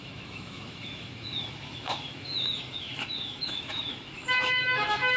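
Birds chirping over a low background hum, with one sharp click a little over one and a half seconds in. Near the end a loud vehicle horn starts and sounds steadily.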